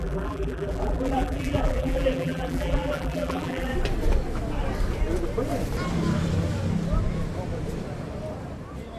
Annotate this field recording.
All saturdays there is a vegetable market.